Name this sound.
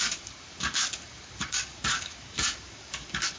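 tape runner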